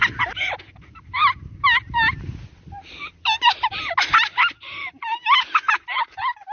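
High-pitched cackling laughter in quick runs of rising-and-falling squeals, with short pauses between runs.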